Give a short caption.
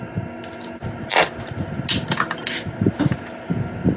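Sharp clicks and soft knocks from handling a glass dropper and small glass bowl.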